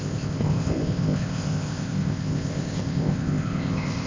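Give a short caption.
Small petrol engine of a portable salvage pump running steadily, pumping water out of a swamped jet ski's hull through a suction hose.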